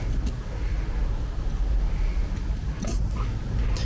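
Camera handling noise as the camera is set down on a plastic wheelie bin lid: a low rumble throughout, with a few faint knocks about three seconds in.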